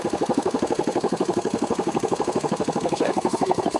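Kawasaki Lakota KLF300 single-cylinder four-stroke ATV engine running on a test bench at a steady idle, a fast, even beat with no knocking or misses: the engine runs well.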